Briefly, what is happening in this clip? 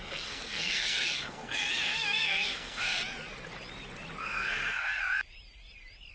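Several short bursts of wavering, warbling animal-like calls.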